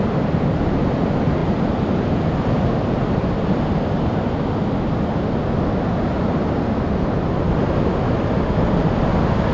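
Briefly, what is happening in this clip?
Steady rush of ocean surf breaking along a long sandy beach, mixed with wind buffeting the microphone.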